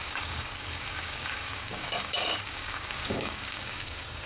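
Sliced courgette and onion sizzling softly in a frying pan, with a few light clicks and knocks.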